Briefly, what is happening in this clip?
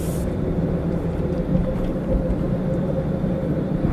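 Steady low hum of the car's engine and running gear heard inside the cabin.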